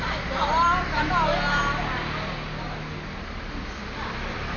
瑞芳區龍興里, New Taipei City - in front of the coffee shop